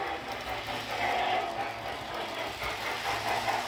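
O gauge three-rail model steam locomotive, its tender and cars running along the track, giving a steady whirring rumble of motor and wheels on rail that grows a little louder as the train passes close near the end.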